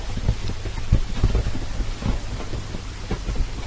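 Bengal kittens scampering and pouncing on a soft bed, their landings giving irregular soft, dull thumps, several a second at times.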